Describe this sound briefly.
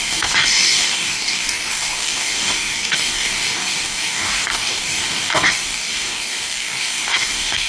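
Muffled riding noise from a bicycle-mounted action camera sealed in a waterproof housing, with irregular sharp clicks and knocks as the bicycle and camera mount jolt over the road surface.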